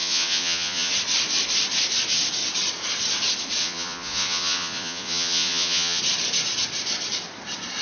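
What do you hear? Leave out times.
Steel wool scrubbing wood stain into the bare wood of a carved chair rail: a fast, scratchy rubbing in quick strokes that comes and goes.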